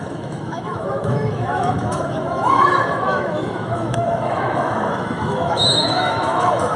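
A basketball being dribbled on a gym floor in a large, echoing hall, under the steady chatter of spectators, with a brief high squeak about five and a half seconds in.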